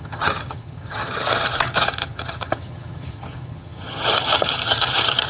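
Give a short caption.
Crunchy moulding sand being pressed and sliced with a metal utensil.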